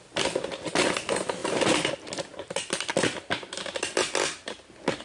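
Stiff kraft paper pattern pieces rustling and crinkling as they are handled, with a scatter of light taps and clicks.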